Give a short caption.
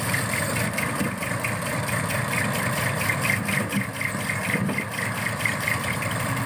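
Dump truck's diesel engine running.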